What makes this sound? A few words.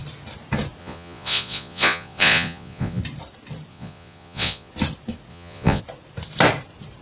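spoon on tray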